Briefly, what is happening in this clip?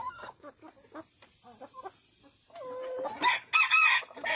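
A flock of chickens clucking with short scattered calls.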